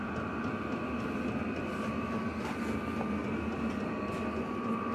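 Chinese diesel air heater running steadily at full burn: an even blower hum with a thin, constant high whine.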